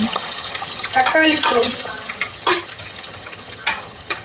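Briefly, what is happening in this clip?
Chopped onion and garlic sizzling in hot oil in a nonstick pan.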